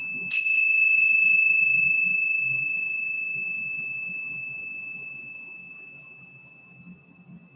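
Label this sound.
chime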